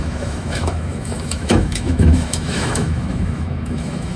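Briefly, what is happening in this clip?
Scattered light clicks and knocks at irregular moments as electrical cables are handled and moved around a breaker box.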